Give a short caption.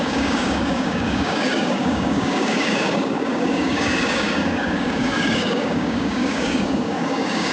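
Canadian Pacific intermodal train's double-stack container well cars rolling past at close range: a loud, steady rumble of steel wheels on rail, broken by repeated clicks as the wheels cross rail joints.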